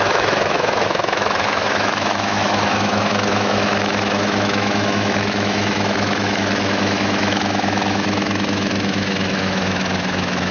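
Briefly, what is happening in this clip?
Helicopter's rotor and engine running steadily with an even beating pulse as it comes down in a light autorotation descent and hovers low to land.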